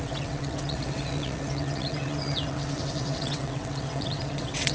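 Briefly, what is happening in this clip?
Small birds singing and chirping.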